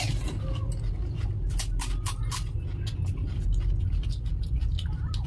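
Crisp, hollow fuchka (golgappa) puri shells crackling as they are poked open with a thumb and crunched while eating: a string of sharp little cracks, with a low thump near the end.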